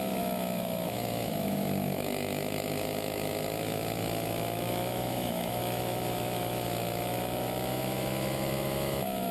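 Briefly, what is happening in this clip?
Briggs & Stratton Animal single-cylinder four-stroke kart engine running on methanol at race pace.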